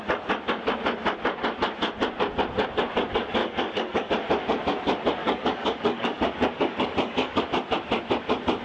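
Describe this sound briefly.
LMS Black 5 4-6-0 steam locomotive working hard, its two-cylinder exhaust beating rapidly and evenly.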